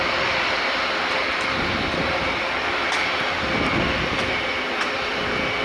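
Four-engined Airbus A400M Atlas turboprops running on the ground: a steady drone with a steady high whine over it.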